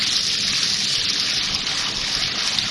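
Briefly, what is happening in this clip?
Garlic-ginger paste sizzling as it fries in hot oil, stirred in the pan.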